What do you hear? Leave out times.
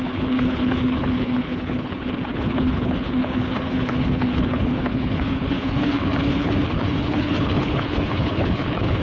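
Steady wind rush and road noise from a camera moving along at running pace, under a low steady hum that drifts slightly up and down in pitch, as from a motor.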